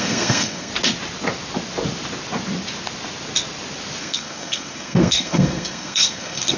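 Scattered light knocks and clicks of someone moving about and handling things, with one loud thump a little over four and a half seconds in followed by a few sharper clicks, and some rustling near the end.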